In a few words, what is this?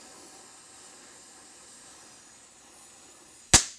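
torch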